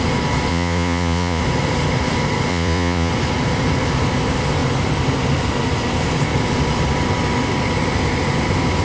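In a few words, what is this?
inducer motor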